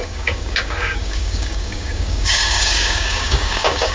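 Shrimp and celery sizzling in a small aluminium pan as they are cooked in a little sake, with a few clicks of chopsticks against the pan in the first second. About two and a half seconds in, the hiss of steam gets louder and stays that way.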